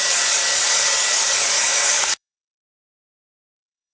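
Handheld hair dryer running steadily, a continuous rush of air with a thin steady whine, drying hair set in brush rollers. It cuts off suddenly a little over two seconds in.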